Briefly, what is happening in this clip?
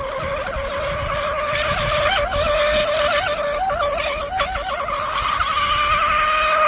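Electric RC rigger race boat on a 4516 propeller running flat out, a steady high motor-and-prop whine that wavers slightly in pitch.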